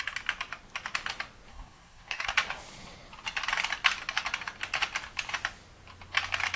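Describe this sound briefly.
Typing on a computer keyboard.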